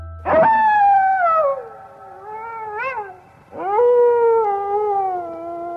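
A wolf howl: two long calls that fall in pitch, the first wavering near its end and the second starting about three and a half seconds in and sliding down as it fades.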